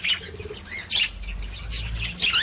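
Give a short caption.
A group of budgerigars chattering in a cage.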